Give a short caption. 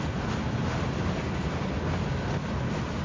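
Freight cars of a CN train, boxcars and covered hoppers, rolling past close by: a steady rumble of steel wheels on rail with clickety-clack over the rail joints.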